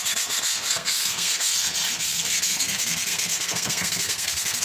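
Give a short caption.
Hand sanding with sandpaper wrapped around a block, rubbed over a white-coated cabinet panel: a faint, steady scratchy hiss broken by a few short pauses.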